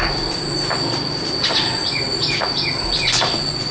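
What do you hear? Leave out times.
Steady high-pitched insect drone, cricket-like.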